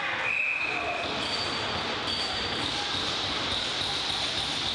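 Spectators and players cheering and shouting right after a box lacrosse goal, a continuous din of voices echoing in a large indoor arena.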